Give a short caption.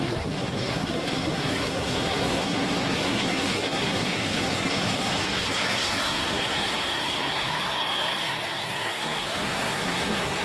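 Small gasoline lawn-equipment engines running steadily: a 20-inch push mower and a string trimmer cutting grass.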